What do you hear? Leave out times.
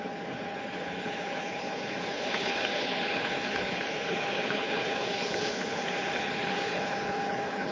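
Jet aircraft running on the apron: a steady high whine over a wash of outdoor noise.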